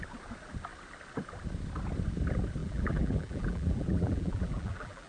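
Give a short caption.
Kayak paddle strokes: the blade dipping in and water splashing and dripping off it, with wind buffeting the microphone in swells.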